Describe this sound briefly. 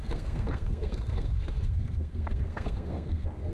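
Wind buffeting the microphone of a camera on a mountain bike riding downhill, a heavy steady rumble, with frequent short rattles and knocks as the bike jolts over a rough dirt and stone trail.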